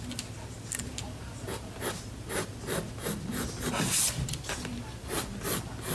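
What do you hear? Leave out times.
Pencil drawing on sketchbook paper: a faint run of short, scratchy strokes, with a handful of louder strokes scattered through.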